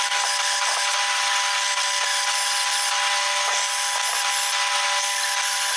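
Benchtop drill press running with a steady motor whine, its bit cutting into a metal bearing flange with a continuous high grinding hiss. The cutting noise dips briefly about three and a half seconds in and again near the end as the feed pressure changes.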